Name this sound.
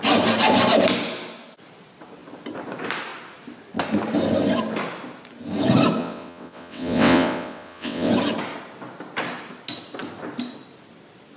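hacksaw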